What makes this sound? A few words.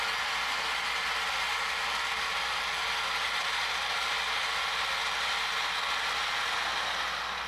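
telescope mount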